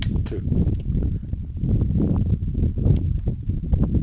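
Wind buffeting a pocket camera's microphone, with small clicks and handling knocks from an 1875 .577 Snider rifle's hammer as it is drawn back to full cock; a sharper knock comes near the end.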